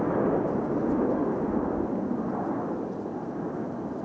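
Four jet engines of a Japan Airlines Boeing 747 at takeoff thrust as it climbs away: a loud, rough, continuous roar that eases slightly in the second half.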